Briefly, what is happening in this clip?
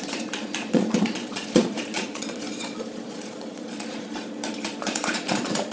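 Wire whisk beating a runny mix of eggs, sugar and cream in a glass bowl: the wires click rapidly against the glass.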